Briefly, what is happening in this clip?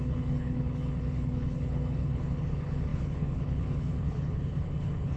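Alexander Dennis Enviro200 MMC single-deck bus heard from inside the saloon on the move: a steady engine and drivetrain hum over road noise.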